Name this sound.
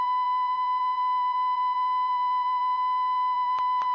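test tone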